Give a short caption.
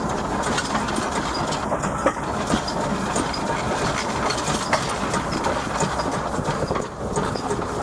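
Porter 1899 0-4-0 steam locomotive hauling passenger cars along the track: a steady running noise peppered with many quick clicks of wheels on the rails.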